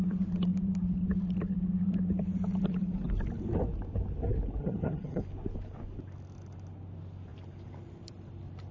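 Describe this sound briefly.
Small boat's motor humming steadily.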